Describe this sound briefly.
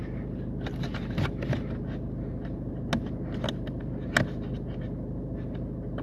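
Hands handling wiring connectors and plastic trim under a car's dashboard.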